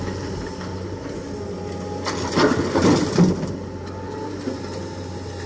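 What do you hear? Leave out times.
Hydraulic rock breaker on a Tata Hitachi Zaxis 220LC excavator hammering quarry rock in several loud bursts, with rock cracking and crunching, over the steady running of excavator diesel engines.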